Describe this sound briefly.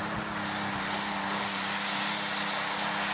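Diesel pulling truck's engine running at full throttle under load, a loud, steady engine noise that holds one pitch throughout.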